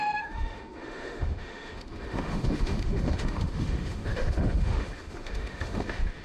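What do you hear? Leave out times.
Mountain bike riding over a root-covered trail: tyres and frame rattle with repeated knocks as the bike bounces over roots.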